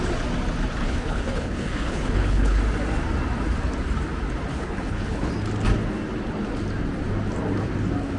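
Busy high-street ambience: road traffic running past and the chatter of passers-by, with a short sharp knock about five and a half seconds in.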